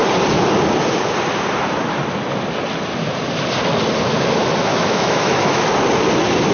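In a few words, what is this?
sea waves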